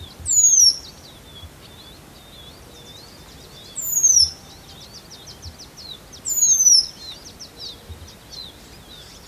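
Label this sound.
red-winged blackbird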